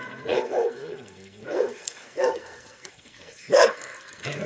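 A dog barking several times, short separate barks with brief pauses between them.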